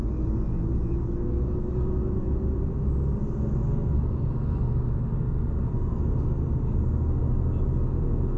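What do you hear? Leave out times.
Steady engine and road rumble heard from inside a moving vehicle.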